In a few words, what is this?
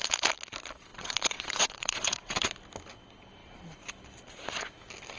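foil wrapper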